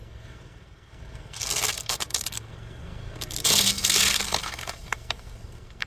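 Car tyre rolling over and crushing brittle objects: two spells of crunching and cracking, about one and a half and three and a half seconds in, with scattered sharp cracks, over the steady low hum of the car's engine.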